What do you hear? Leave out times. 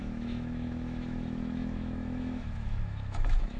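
Yamaha Cygnus scooter's single-cylinder engine running steadily under way, with tyre and wind noise.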